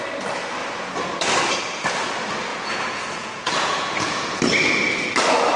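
Badminton rally: several sharp racket hits on the shuttlecock at irregular intervals, each followed by a short ringing echo, mixed with players' footsteps on the court.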